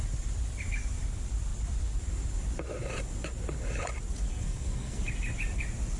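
Rainforest ambience: scattered short bird chirps, with a quick run of about four chirps near the end. Under them runs a thin, steady high tone and a constant low rumble.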